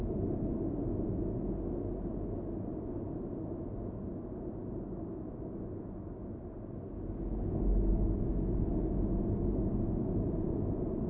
Biville, France - Blockhaus, Biville
Waves recorded inside a tube in a blockhaus at Bivalve. Zoom H6 and "canon" Neumann